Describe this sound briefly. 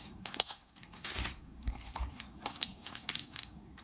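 Clear plastic wrapping on bundles of banknotes crinkling as the bundles are handled and turned over, in irregular bursts of crackles.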